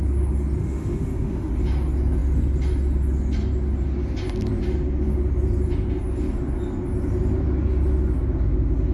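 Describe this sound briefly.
A 1993 passenger lift travelling between floors: a steady low rumble from the moving car and its drive.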